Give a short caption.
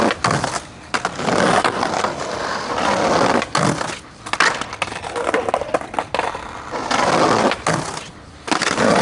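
Skateboard wheels rolling on pavement and concrete, broken by sharp clacks of the board popping, landing and striking ledges and banks, several times over.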